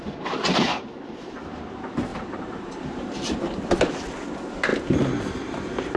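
Handling noise as gloved hands move cloth and gear: rustling, a louder rustle just under half a second in, and a few sharp clicks and knocks later on. No drain machine is running.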